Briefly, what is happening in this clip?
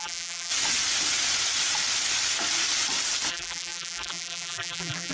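Diced tomato and chopped onion frying in hot oil in a nonstick frying pan, a steady sizzling hiss, while being stirred.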